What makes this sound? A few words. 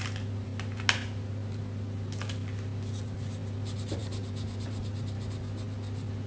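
crayon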